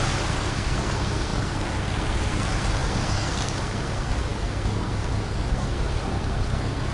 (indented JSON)
{
  "title": "Bali, New Taipei City - On the beach",
  "date": "2012-07-01 17:14:00",
  "latitude": "25.16",
  "longitude": "121.43",
  "timezone": "Asia/Taipei"
}